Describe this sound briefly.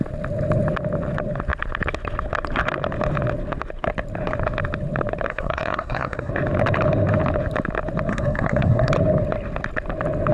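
Underwater sound picked up by a camera in a waterproof housing while snorkeling. Water swishes in slow surges over a steady hum.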